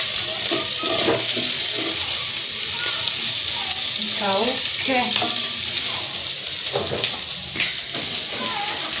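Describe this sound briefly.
Tripe and onions sizzling as they dry-fry in a pan on a gas burner, with a wooden spoon scraping and knocking against the pan as it is stirred.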